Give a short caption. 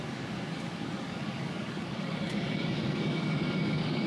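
Flight-deck noise of a Boeing 747-400 on final approach: a steady rush of airflow with engine sound.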